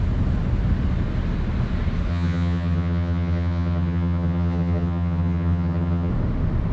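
Steady low rumble of city street traffic, an even hum of ambient noise without distinct events.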